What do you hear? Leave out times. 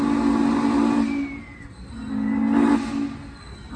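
Norfolk and Western J-class No. 611 steam locomotive's chime whistle blowing the grade-crossing signal: two long blasts, a short one, and a final long one. After the last blast, the locomotive rolls past close by.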